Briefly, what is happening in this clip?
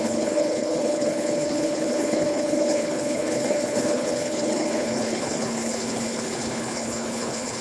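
Industrial grinding machine running with a steady whine of several held tones over a hiss.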